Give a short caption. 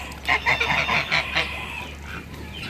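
Farmyard poultry calling: a busy, continuous run of short repeated calls.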